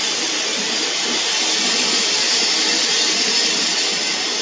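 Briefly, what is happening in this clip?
Sea water rushing and splashing against a fishing net full of fish and the ship's side, over the steady hum of the vessel's machinery.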